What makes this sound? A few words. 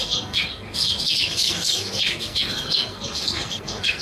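sparrow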